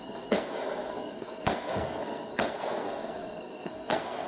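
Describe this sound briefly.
Fireworks going off.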